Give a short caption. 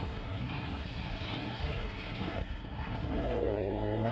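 Two-stroke KTM 150SX motocross bike engine revving up and dropping off again and again, its pitch climbing with each burst of throttle and falling back between them.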